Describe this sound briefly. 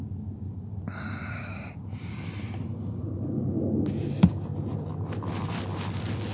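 Handling noise as the camera and gear are moved about.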